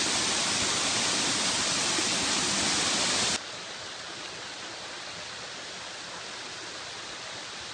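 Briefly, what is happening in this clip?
Steady rush of a tall waterfall crashing into a pool.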